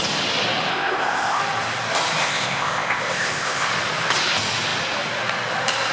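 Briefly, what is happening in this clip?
Ice hockey play in a rink: a steady hiss of skates on the ice over the arena's hum.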